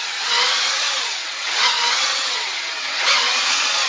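Handheld electric drill running a spiral mixing paddle through a bucket of thick, crystallising honey, its motor pitch wavering up and down as it is worked through the honey.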